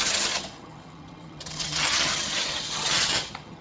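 Hook-and-loop (Velcro) fastener being peeled apart slowly, a crackling rip in two pulls: a short one at the start, then a longer one beginning about one and a half seconds in.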